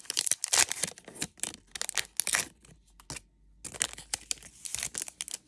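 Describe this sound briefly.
Foil wrapper of a Topps Chrome trading-card pack being torn open and crinkled: a long run of sharp, irregular crackles with short pauses.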